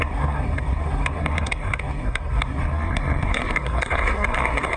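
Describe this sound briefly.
Porsche 996 GT3's naturally aspirated flat-six engine running hard on track, its pitch rising and falling.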